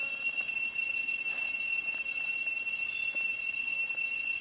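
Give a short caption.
Cicadas keep up a steady, high-pitched whine, with a few faint crackles from the wood fire.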